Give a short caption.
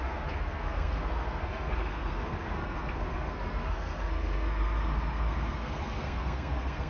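Steady road traffic on a multi-lane highway: a continuous rumble of cars, vans, trucks and buses passing.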